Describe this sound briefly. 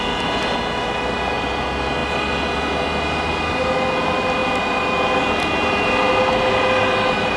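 Many car horns honking at once, a long overlapping chorus of held notes at different pitches over traffic noise, from drivers protesting at a motorway toll booth.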